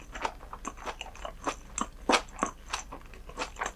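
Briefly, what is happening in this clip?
Close-miked chewing and biting of raw herring sashimi.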